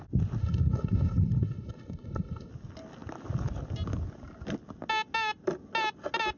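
Fisher Gold Bug metal detector giving a quick run of short, bending beeps, about three to four a second, as its coil is swept over the hole. It is signalling a deep metal target right under the coil. Before the beeps, soft scraping of gravelly soil with a hand tool.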